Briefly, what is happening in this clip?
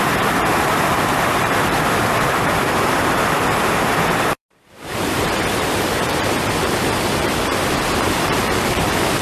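Steady, even rushing noise, like running water.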